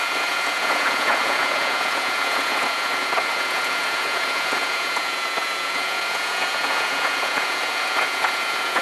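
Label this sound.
car engine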